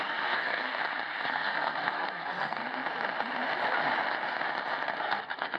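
AM radio static from a Tecsun PL-680 portable receiver's speaker, tuned to the medium-wave band near 870 kHz: a dense hiss and crackle with a faint distant station's voice buried under it. About five seconds in, the noise thins and starts to pulse rapidly.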